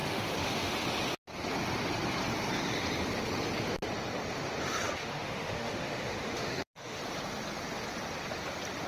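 Mountain stream rushing steadily, broken by two brief dropouts to silence, about a second in and about six and a half seconds in.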